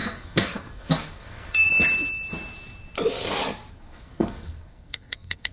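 A young man laughing hard in short, breathless, wheezing gasps that sound almost like coughing. About one and a half seconds in, a steady high beep sounds for just over a second, and a quick run of sharp clicks comes near the end.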